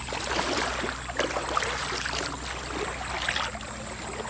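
Steady low rush of shallow river water with small splashes as a cast net is hauled back through it.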